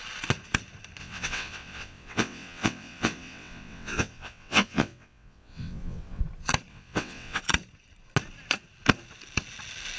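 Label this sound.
fireworks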